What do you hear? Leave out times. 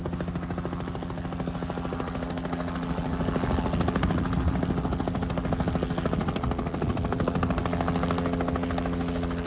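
Light single-engine helicopter approaching, its main rotor making a rapid, even chop over a steady low hum, growing steadily louder as it nears.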